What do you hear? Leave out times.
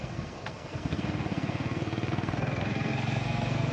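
Honda GB350's single-cylinder engine running steadily under way.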